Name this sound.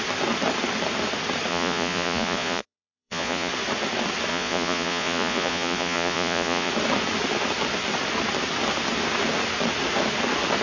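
rain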